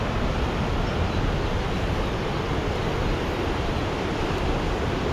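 Steady rush of ocean surf breaking along a sandy beach, with wind rumbling on the microphone.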